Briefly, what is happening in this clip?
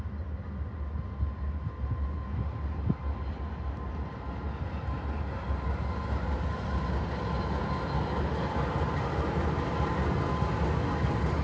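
A freight train of coal gondola cars and a CSX diesel locomotive rumbles steadily under road noise from inside a moving car.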